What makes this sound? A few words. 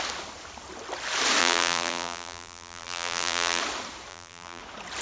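waves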